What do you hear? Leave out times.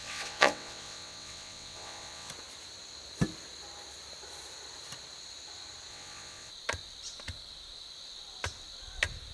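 Steady high-pitched drone of insects, cricket-like, with scattered sharp knocks and clicks.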